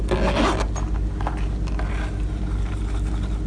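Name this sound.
slime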